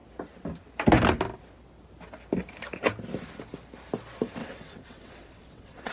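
Handling noises from a plastic gallon jug of white vinegar being picked up and moved about on a workbench: scattered knocks and thumps, the loudest about a second in.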